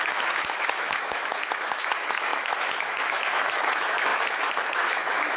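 Audience applauding: many hands clapping steadily.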